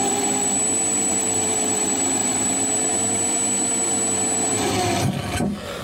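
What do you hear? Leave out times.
Handheld electric drill with an ARTU carbide-tipped multi-purpose bit drilling into a ceramic tile, running steadily with a high motor whine.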